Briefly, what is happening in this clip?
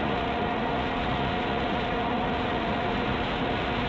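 Loud wind rush over a camera mounted on a Parkzone F-27B Stryker RC flying wing in flight, with the steady whine of the plane's brushless electric motor and propeller running under it.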